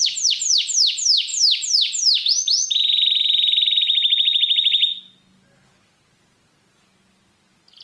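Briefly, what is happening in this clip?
Domestic canary singing: long phrases of fast trills and rapid falling notes.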